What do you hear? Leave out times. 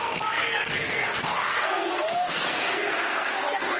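A troupe doing a Polynesian group war dance: many sharp hand-slaps and stomps in unison, with shouted calls, over a cheering, shouting crowd.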